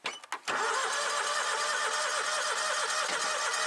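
Two clicks, then a John Deere Gator 6x4's engine cranking on its electric starter for about three and a half seconds and cutting off without catching: a cold engine tried before the choke is set.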